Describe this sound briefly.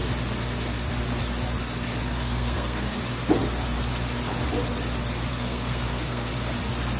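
Steady rush of running water, with a few light knocks now and then.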